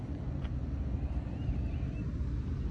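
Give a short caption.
Wind buffeting the microphone.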